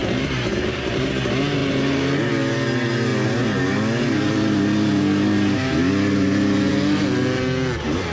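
Onboard 1983 Honda CR480R's single-cylinder two-stroke engine accelerating hard off the start line, with other motorcycles running alongside. The pitch climbs and drops back several times as the rider works the throttle and shifts up through the gears.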